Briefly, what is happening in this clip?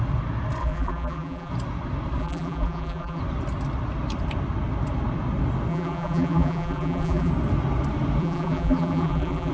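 Steady low rumble of a car heard from inside its cabin.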